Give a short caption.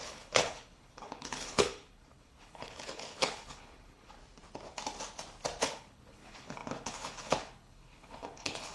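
Cat biting and tearing at a cardboard box, short crunching rips coming in irregular bursts with pauses between.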